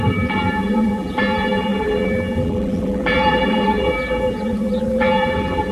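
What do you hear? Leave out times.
A church bell being rung.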